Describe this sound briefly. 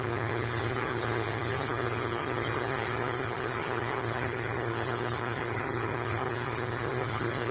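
Snow-clearing vehicle engine running in a steady, unbroken drone, with a low hum and a fixed higher tone.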